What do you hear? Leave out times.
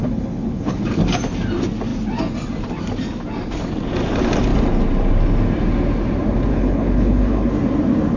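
Steady engine and road rumble heard from inside a moving car's cabin.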